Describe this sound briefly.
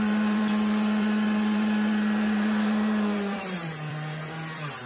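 Small bench grinder running with a steady electric-motor hum.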